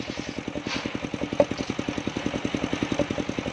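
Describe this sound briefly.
Engine-driven circular sawmill running steadily, its engine giving a rapid, even knocking beat over a steady hum, while the large saw blade rips lengthwise through a coconut palm trunk.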